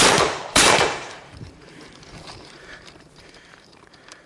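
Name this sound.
shotgun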